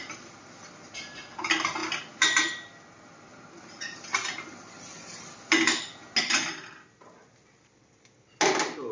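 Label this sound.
spoon and pan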